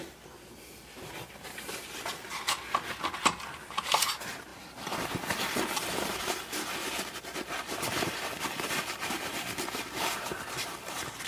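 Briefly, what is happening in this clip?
Paper kitchen towel rustling and crinkling as small metal parts are rubbed dry in it.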